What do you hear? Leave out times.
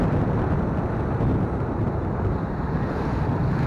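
Wind rushing over the microphone of a camera on a moving motorcycle, with the bike's engine running underneath.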